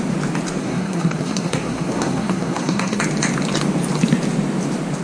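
Fillet knife cutting a burbot's cheek meat out of its head: quiet, irregular small clicks and crackles as the blade works through skin and bone against a wooden cutting board.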